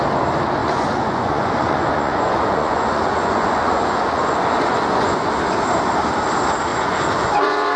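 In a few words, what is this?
locomotive horn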